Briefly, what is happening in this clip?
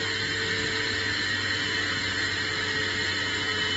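Electric gyroscope rotor of a vintage aircraft turn and slip indicator running, a steady whir with several high-pitched whining tones over a low hum.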